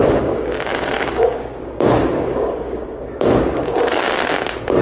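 Fireworks bursting in the sky: four sharp bangs about a second and a half apart, each followed by a trailing crackle.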